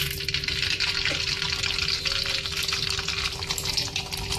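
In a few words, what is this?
frying egg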